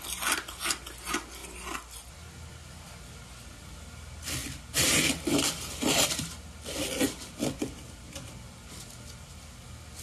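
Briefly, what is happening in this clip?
Chunks of freezer frost being bitten and chewed: several runs of quick, crisp crunches separated by short pauses.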